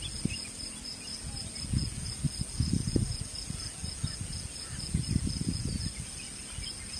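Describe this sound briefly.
Wind buffeting the microphone in a low rumble that swells and fades in gusts, over a steady high chirring of crickets.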